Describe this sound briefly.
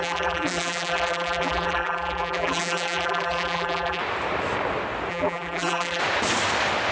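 Aerial fireworks display: shells bursting one after another with booms that trail off.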